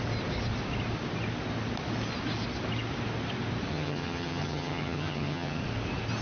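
Steady low outdoor rumble with faint, high bird chirps now and then, and a single sharp click about two seconds in.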